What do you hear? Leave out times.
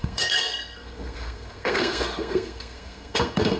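A handful of sharp clinks and knocks from a metal spoon and other kitchen utensils being handled off to the side.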